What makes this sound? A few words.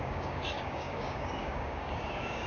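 traffic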